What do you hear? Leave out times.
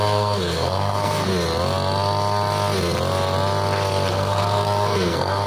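Brushcutter engine running at high revs with a metal blade cutting thick grass, ferns and brush.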